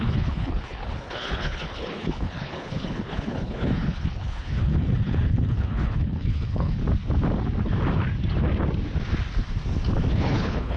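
Wind buffeting the microphone of a skier's camera while skiing downhill, with the scrape of skis over packed snow. It gets louder about four seconds in as the skier picks up speed.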